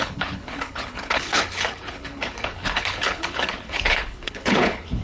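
Scissors snipping and a cardboard-and-plastic package being torn open by hand: a dense run of quick clicks and crinkles, with louder rips about one and a half seconds in and again near the end.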